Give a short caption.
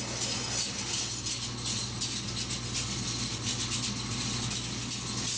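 Motor-driven corn mill (molino) running steadily while it grinds squash seeds and maize with tomato, green chile and onion into a wet paste. It makes a loud, even hum with a constant grinding noise over it.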